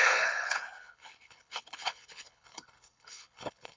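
Tarot cards being slid and laid down on a cloth-covered table. A soft brushing slide lasts about a second, then comes a few faint taps and clicks of cards being handled.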